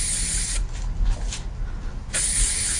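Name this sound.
spray can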